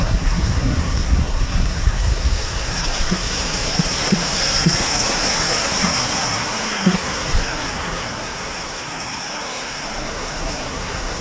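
Wind buffeting the microphone and tyres rolling over a dirt trail as a Trek Roscoe 6 hardtail mountain bike is ridden, with several sharp knocks from the bike over bumps in the middle. The rumble drops away for a few seconds past the middle, then builds again.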